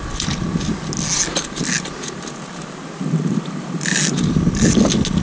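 Scattered short scrapes and clicks of a landing net and fishing gear being handled on a plastic kayak. A low rumble comes in about four seconds in.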